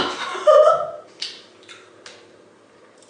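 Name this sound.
woman's voice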